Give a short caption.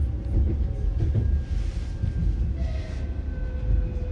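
ES2G Lastochka (Siemens Desiro RUS) electric multiple unit running on the line, heard from inside the car: a steady rumble of wheels on rail with scattered rail-joint clicks.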